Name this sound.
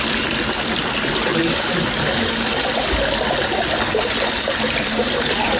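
flowing water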